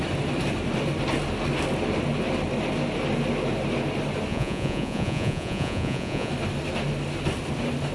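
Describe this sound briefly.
Narrow-gauge park railway train running, heard from its open passenger carriage: a steady rumble of the wheels on the track with faint clicks now and then.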